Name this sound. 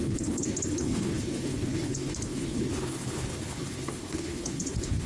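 wind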